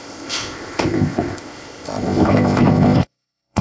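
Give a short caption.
Cookware handling: a glass lid set and slid onto a non-stick wok, making several separate clatters and scrapes.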